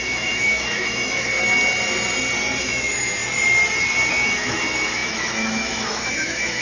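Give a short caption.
Walkera CB100 micro RC helicopter in flight, its small electric motors and rotors making a steady high whine whose pitch wavers slightly as the throttle changes.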